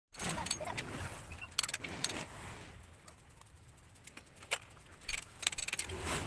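Scattered metallic clicks and clinks of hand tools and metal parts at the front axle of a pit bike's wheel as it is refitted between the fork legs, with a few sharper knocks in the middle.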